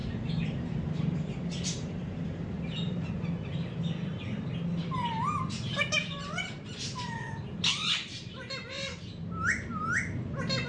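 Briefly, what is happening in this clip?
Rose-ringed parakeets squawking and chirping off and on, with several short calls that rise in pitch, over a steady low hum.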